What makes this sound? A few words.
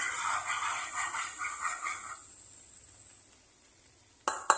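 whisk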